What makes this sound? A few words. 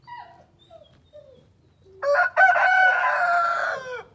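rooster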